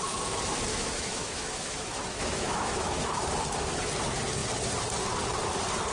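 Steady rain, a dense hiss of falling water. It starts abruptly and cuts off abruptly near the end.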